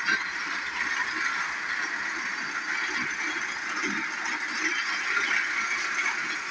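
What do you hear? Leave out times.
Tomy Fearless Freddie battery-powered toy train running laps of its plastic track: a steady motor whirr with light clicks from the wheels, rising and falling in loudness as it goes round the oval.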